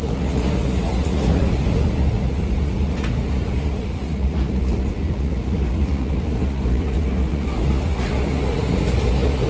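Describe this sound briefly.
Electric suburban train running on the rails.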